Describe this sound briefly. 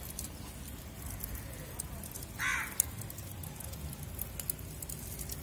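Charcoal burning in a clay flower-pot grill: scattered faint crackles over a steady low rumble.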